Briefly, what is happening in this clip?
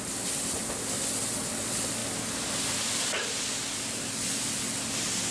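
Tractor diesel engines running steadily as a load of chopped maize is tipped off at a silage clamp, with surges of noise over a held engine note.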